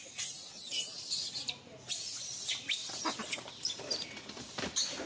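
A young macaque giving short, high-pitched squeals and screeches in quick bursts, with a few sharp clicks among them in the second half.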